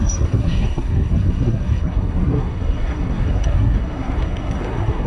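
Wind buffeting an action camera's microphone while riding a mountain bike: a loud, steady low rumble, with faint clicks from the bike over the ground.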